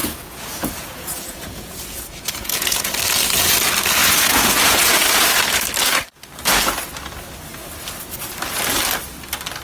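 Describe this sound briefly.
Rustling and crinkling of a dress's fabric and its plastic wrapping as it is unfolded and spread out on a counter.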